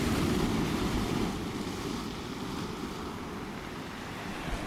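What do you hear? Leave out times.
Small waves breaking one after another onto a shingle beach and washing back through the pebbles.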